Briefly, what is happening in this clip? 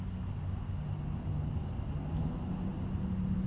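A motor vehicle engine running steadily nearby, a low, even hum.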